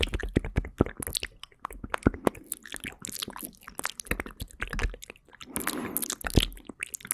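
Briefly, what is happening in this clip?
Close-up wet mouth sounds: a dense, fast run of clicks and smacks right at the microphone.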